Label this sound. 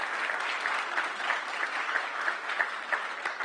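audience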